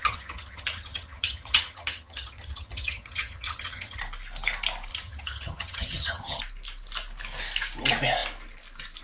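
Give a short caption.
Eurasian badger eating food off the floor.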